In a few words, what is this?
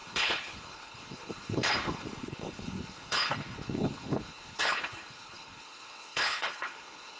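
hammer on anvil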